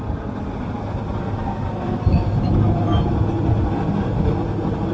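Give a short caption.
Outdoor ambience dominated by a steady low engine hum, with faint voices of people talking in the background.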